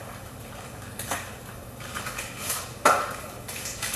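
A packet of instant pudding mix being opened by hand: faint crinkling and tearing of the packaging, with a sharper, louder rip about three seconds in.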